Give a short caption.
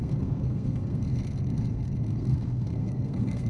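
Jet airliner cabin noise during the landing rollout: a steady low rumble of engines and wheels on the runway, easing off as the aircraft slows, with scattered small rattles in the cabin.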